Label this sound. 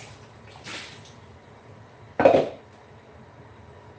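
tap water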